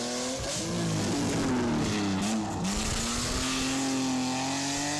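Rally car engine revving hard. Its pitch drops and climbs again several times in the first three seconds as the driver lifts off and changes gear, then rises steadily as the car accelerates.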